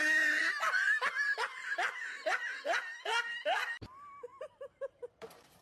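Human laughter: a loud run of quick pitched 'ha' bursts, about three a second, that stops about three and a half seconds in, followed by a softer, quicker giggle.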